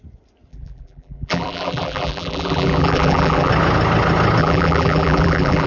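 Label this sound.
tractor engine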